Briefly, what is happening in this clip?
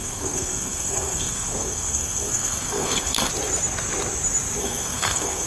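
Rainforest insects chirring steadily in a high, even band.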